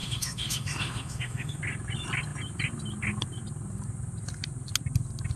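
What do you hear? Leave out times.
Small birds chirping in short, irregular calls.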